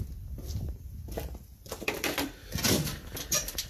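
Low rumble of wind and handling on a handheld phone's microphone, then a few scattered knocks and rustles in the second half.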